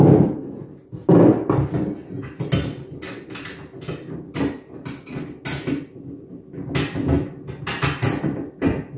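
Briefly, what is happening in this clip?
Steel parts being handled and fitted together.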